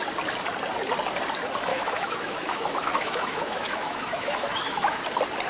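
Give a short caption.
Shallow river riffling over rocks: a steady, even babble of water.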